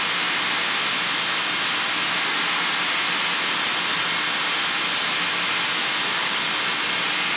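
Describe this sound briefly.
Large lathe running with a steady hum as it turns a big steel flange for facing.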